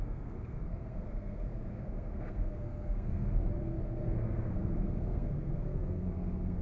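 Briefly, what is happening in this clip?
2016 VW Golf VII GTI Performance's 2.0-litre turbocharged four-cylinder running at light, steady cruise, mixed with road and tyre rumble. The engine note shifts slightly in pitch as the car eases off and picks up speed.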